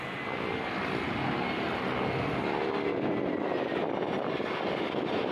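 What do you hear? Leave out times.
Airbus A319 airliner on final approach, its twin jet engines growing louder as it comes in to land.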